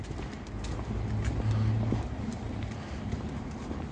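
Alaskan Malamute's claws clicking on a paved sidewalk during a leashed walk, scattered light ticks, with a faint low hum behind them for the first two seconds.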